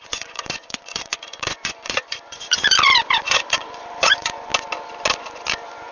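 Rapid, irregular metallic clicks and clinks of tools and transmission parts being handled during a TH400 teardown, sped up by time-lapse, with a brief falling whine about three seconds in.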